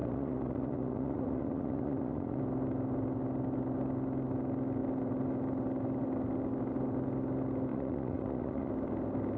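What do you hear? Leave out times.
Cirrus SR22's six-cylinder piston engine and propeller running steadily.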